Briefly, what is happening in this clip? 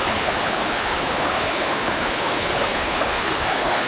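Giant artificial waterfall pouring off a tall fake-rock tower and splashing onto the rocks below: a loud, steady rush of falling water.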